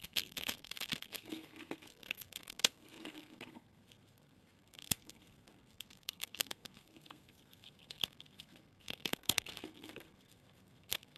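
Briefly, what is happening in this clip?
Dry, uncooked instant ramen noodle blocks being crushed and broken apart by hand.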